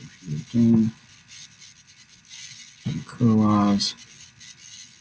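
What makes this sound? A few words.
voice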